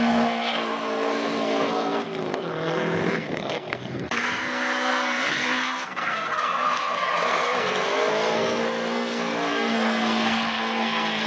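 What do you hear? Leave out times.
Nissan S13's turbocharged SR20DET four-cylinder engine revving up and down repeatedly while drifting, with tyres squealing as the car slides sideways.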